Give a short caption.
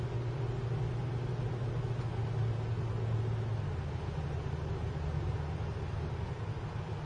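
Car driving along a road, heard from inside the cabin: a steady low engine and road rumble.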